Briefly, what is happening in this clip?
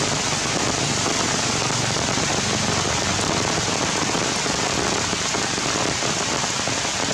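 Heavy rain falling steadily on tree leaves, an even, unbroken hiss.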